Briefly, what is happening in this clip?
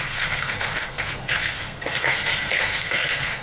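Steel spoon stirring and scraping against a glass bowl, mixing powdered sugar into ghee, with scattered light clicks of the spoon on the glass.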